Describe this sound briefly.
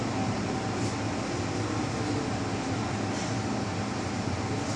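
MTR M-Train metro car heard from inside while running, a steady rumble of wheels and motors as it draws into a station.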